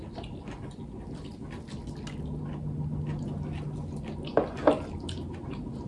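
Eating sounds: chewing, and rice and dal squished and mixed by hand on a steel plate, with faint clicks throughout. Two short knocks come about four seconds in, as a ceramic bowl of dal is set back down on the table.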